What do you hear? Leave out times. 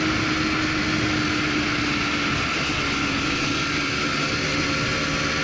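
Polaris Trail Blazer ATV engine running at a steady trail speed while riding, its note rising and falling gently with the throttle over a steady rushing noise.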